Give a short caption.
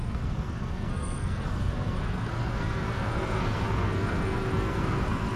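City traffic on a wide road.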